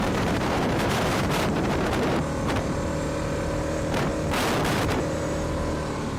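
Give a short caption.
Yamaha Grizzly 660 ATV's single-cylinder engine running while riding a trail.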